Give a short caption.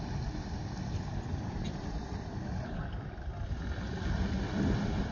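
Four-wheel-drive pickup truck's engine running as it tries to drive out of a river.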